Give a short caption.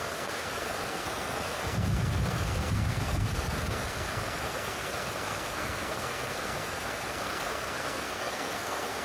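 Steady heavy rain falling, an even hiss throughout.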